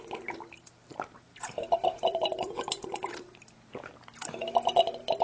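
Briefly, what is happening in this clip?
Close-miked drinking from a two-spouted glass cruet: repeated bouts of gurgling glugs and swallows as liquid pours from the spout and air bubbles back into the glass bottle.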